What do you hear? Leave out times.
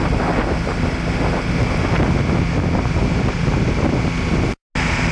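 Boat engine running steadily under way, with wind buffeting the microphone.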